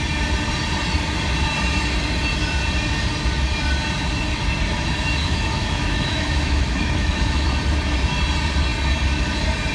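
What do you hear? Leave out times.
Railroad cars of a freight train rolling past at a steady speed: a continuous rumble of wheels on rail with steady high ringing tones above it.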